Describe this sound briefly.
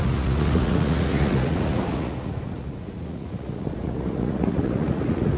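Rushing noise of surf and wind, swelling and easing.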